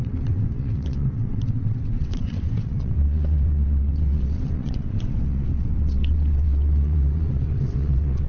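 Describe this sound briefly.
Steady low rumble of a car's road and engine noise, heard from inside the cabin while driving.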